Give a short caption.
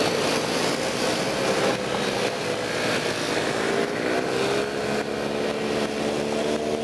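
Vintage snowmobile engines running as a line of sleds drives past one after another, the engine note rising and falling as each sled revs and goes by.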